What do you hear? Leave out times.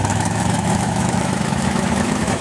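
A 1000-horsepower drag-race engine in a 1950s Chevy drag car idling loudly while the car creeps along. Its pitch rises and falls with light throttle blips several times.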